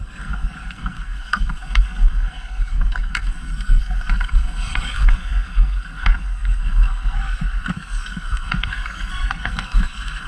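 Ice skates scraping and gliding on outdoor rink ice, close to the microphone, with a scatter of sharp clacks from hockey sticks and puck on the ice. A steady low rumble runs underneath.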